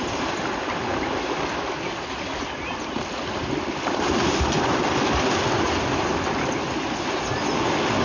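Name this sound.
elephant splashing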